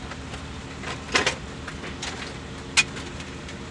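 Heavy diesel engine running steadily, heard from inside the cab, with a short rattle about one and a half seconds in and a sharp click near three seconds.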